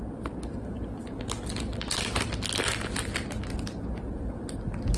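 Clear plastic zip-top sample bag of wax melts crinkling and rustling as it is handled and opened by hand, with scattered small crackles and clicks, busiest about one and a half to two and a half seconds in.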